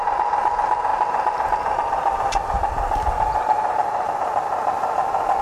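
Diesel railcar engine sound from a DALLEE soundcard, played through the radio-controlled 16mm-scale railcar model's small onboard speaker, running steadily as the model travels along the track. There is a brief click about two and a half seconds in.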